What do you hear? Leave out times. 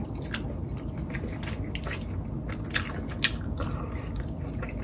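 A person chewing and biting mouthfuls of cheese-topped braised chicken (jjimdak).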